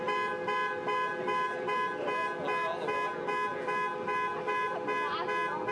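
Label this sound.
car horn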